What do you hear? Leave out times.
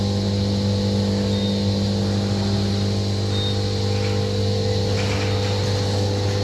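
Lely Discovery robotic manure scraper driving along a slatted barn floor, its electric drive giving a steady, even low hum.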